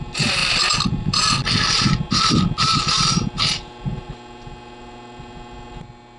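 Aluminium parts of a homemade mini drill press being handled and scraped as it is taken apart: a run of short rasping strokes for about four and a half seconds, then only a faint hum.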